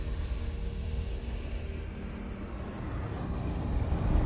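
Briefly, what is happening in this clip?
Twin model jet turbines of a large radio-controlled B-2 bomber model running, a high thin whine that drifts slowly up and down in pitch over a rushing noise and low rumble.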